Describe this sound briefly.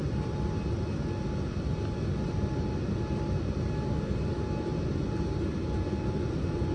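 Steady rumble of a Boeing 787-9 jet airliner in flight or on the ground, with a faint steady whine that fades out late on.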